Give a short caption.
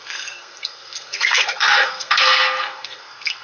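Glass half-pint canning jars clinking and knocking together as they are handled, several separate clinks, some with a short high ring.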